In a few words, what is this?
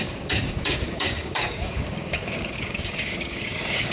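knocking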